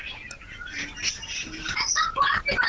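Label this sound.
voice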